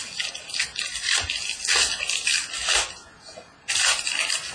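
The wrapper of a 2014 Donruss baseball card pack being crinkled and torn open by hand: a run of irregular rustling and ripping noises.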